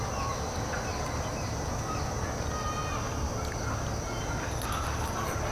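Rural outdoor ambience: scattered short bird calls over a steady high-pitched drone and a constant low rumble.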